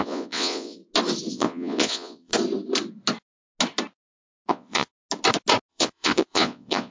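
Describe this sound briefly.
Small magnetic balls clicking as they snap together.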